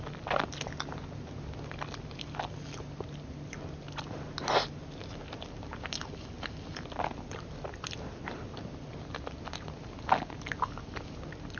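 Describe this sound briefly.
Close-miked eating of soft chocolate cake: chewing and mouth sounds with scattered short clicks and taps, some from a metal fork against the plastic cake tray.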